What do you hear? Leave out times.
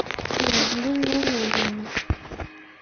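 Phone microphone being handled and rubbed against bedding as the camera is moved about: loud, irregular crackling scrapes and knocks, with a voice underneath.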